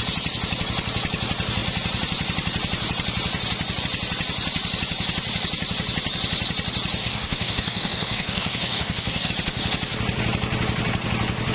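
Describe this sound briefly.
Large 85 cm circular saw blade ripping sengon boards lengthwise, driven by a steadily running engine whose rapid even pulses underlie the whole cut.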